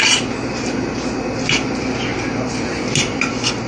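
Frozen blueberries being stirred with a spoon in a glass baking dish: a short rustle of berries near the start, then a few sharp, separate clinks of the spoon against the glass.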